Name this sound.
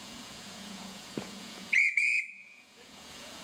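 whistle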